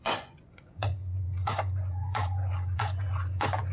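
Metal spoon knocking against a cooking pot in a steady rhythm, about three strokes every two seconds, as the vegetables are stirred. A steady low hum runs underneath from about a second in.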